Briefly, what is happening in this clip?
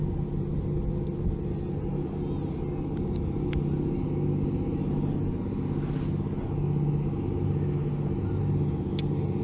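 A steady low hum of an engine running at idle, with a couple of faint sharp clicks.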